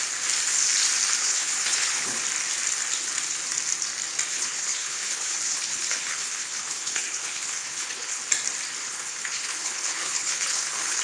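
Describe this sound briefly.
Eggs and sausage slices sizzling steadily in ghee in a nonstick frying pan, with a few faint clicks as a spatula stirs them.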